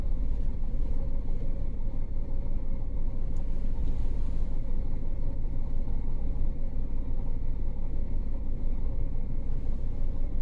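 Car engine idling steadily, heard from inside the stationary vehicle's cabin.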